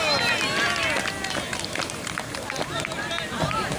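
Several distant voices of soccer players and spectators shouting and calling out across the field, overlapping, loudest at the start. A few short sharp knocks come in the second half.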